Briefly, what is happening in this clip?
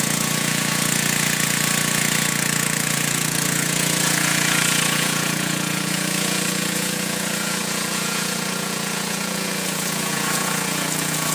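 Walk-behind rotary lawn mower engine running steadily while cutting grass.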